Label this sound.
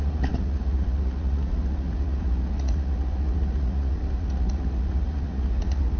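background rumble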